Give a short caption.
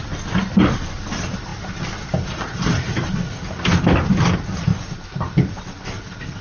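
Stirring milk pudding in a large steel pot, the utensil scraping and clinking irregularly against the pot.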